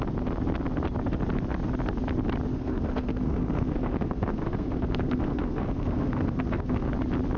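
Wind buffeting the microphone of a fishing boat running across open water, over a steady low drone from the boat's engine, with frequent short irregular thumps.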